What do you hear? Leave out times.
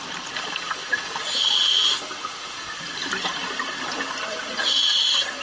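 Scuba diver breathing through a regulator underwater.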